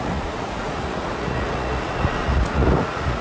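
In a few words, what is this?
jet engine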